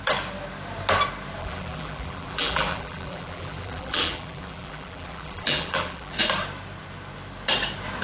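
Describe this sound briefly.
Large metal spoon knocking and scraping against a stainless steel pan as shredded vegetables are stir-fried and tossed.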